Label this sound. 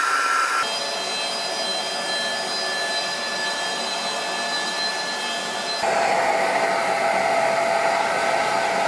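CNC router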